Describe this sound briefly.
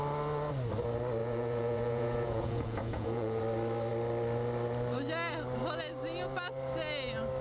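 Yamaha XJ6 inline-four motorcycle engine with an open, debaffled exhaust, heard from the rider's seat in city traffic.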